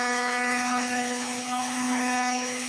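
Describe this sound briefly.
Black+Decker electric palm sander running on an epoxy-coated skateboard deck: a steady motor whine that turns harsher and rougher.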